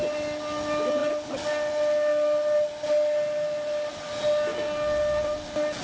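CNC router spindle running with a steady high whine and a hiss, its bit cutting into a wooden door panel.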